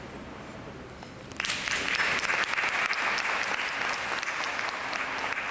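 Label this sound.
applause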